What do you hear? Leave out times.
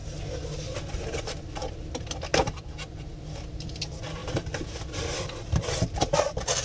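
Paper being shredded by hand.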